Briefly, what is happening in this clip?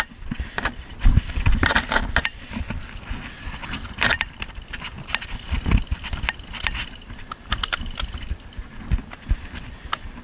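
Mountain bike ridden over a dirt forest trail.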